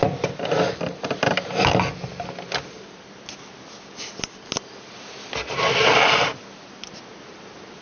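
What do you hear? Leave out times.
Hands handling a plastic Polaroid P600 instant camera.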